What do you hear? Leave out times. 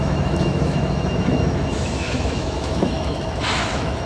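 Railroad cars, a baggage car and a caboose, rolling slowly past on the rails. Their wheels make a steady rumble, with three short high-pitched bursts and a few light clicks.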